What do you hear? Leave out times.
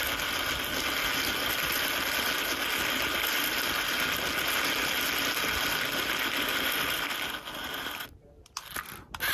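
Small electric drive motor and gearbox of a remote-control Swaraj 855 FE toy tractor whirring under strain as it tries to pull a trolley loaded with soil out of sand, rear wheels digging in. The whirr stops briefly several times and starts again. The tractor is struggling on a low battery.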